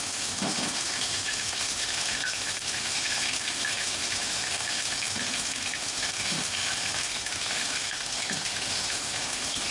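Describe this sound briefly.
Hot oil sizzling and crackling steadily as bone-in beef short rib pieces deep-fry.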